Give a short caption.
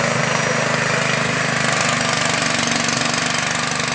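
Small engine of a fish-feed pellet machine running steadily with a rapid rattling beat.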